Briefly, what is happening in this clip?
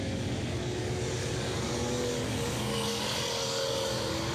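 Dirt-track street stock race cars' engines running hard as they lap the oval, the engine pitch shifting as cars pass and go through the turns.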